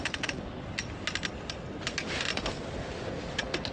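Bicycle freewheel ratchet ticking as an e-bike coasts up to a stop, the clicks rapid at first and then thinning out and coming in scattered runs as it slows.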